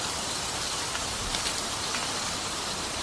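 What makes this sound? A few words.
rain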